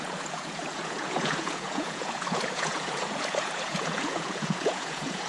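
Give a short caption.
Shallow creek water running, with scattered small knocks and splashes through it.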